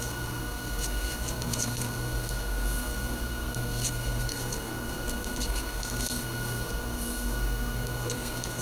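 Light, irregular clicks and scrapes of a metal loom-knitting hook against plastic pegs as loops are lifted over and knitted off, with one sharper click near the end, over a steady low hum.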